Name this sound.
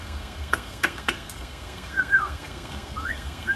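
whistling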